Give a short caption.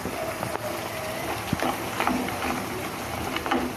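Prawns frying in a pan of tomato sauce with peas and calamari, a steady sizzle with many small crackles and pops.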